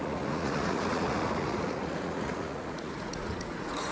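Ocean surf surging and washing over a rock ledge in a steady rush, with wind on the microphone.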